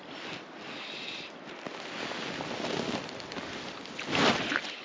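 Steady rush of flowing river water with wind buffeting the microphone. About four and a half seconds in there is a brief, louder swish as fly line is pulled in by hand.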